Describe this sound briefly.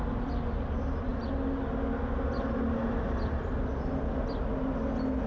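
Distant heavy-vehicle and machinery rumble.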